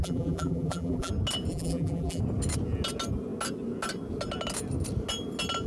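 Light hammer taps on a steel horseshoe against the anvil, about three a second in an uneven rhythm, each with a short metallic ring. The farrier is smoothing off the sharp edge left where he cut away the inside edge of the keg shoe.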